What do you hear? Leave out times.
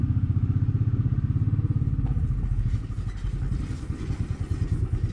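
Motorcycle engine running as it rides along a rough lane, with a fast, even, low pulsing.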